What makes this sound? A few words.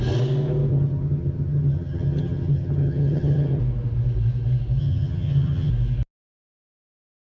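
car engine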